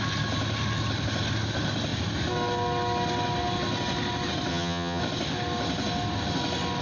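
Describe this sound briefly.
Diesel-hauled freight train of hopper wagons rolling past at speed: a loud, steady rumble of wheels on the rails.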